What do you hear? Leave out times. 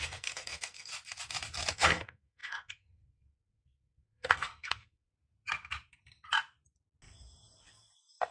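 Velcro tearing apart as a plastic toy knife cuts through a velcro toy fruit.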